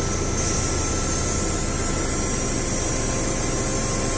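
Westland Wasp helicopter heard from inside its cockpit on the approach to land: a loud, steady drone of turbine and rotors with a thin high whine over it.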